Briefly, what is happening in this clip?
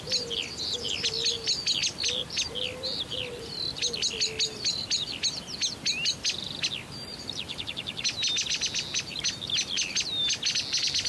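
Morning chorus of many songbirds singing and chirping at once.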